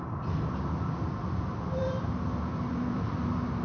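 Automatic tunnel car wash running: a steady rumble of its motors, water spray and cloth curtains and brushes working over the vehicles, heard through the car's window. It gets a little louder about half a second in.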